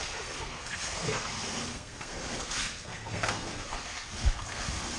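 Water splashing and sloshing as a caver wades and crawls through a flooded low-airspace cave passage (a duck). A single sharp thump about four and a half seconds in is the loudest sound.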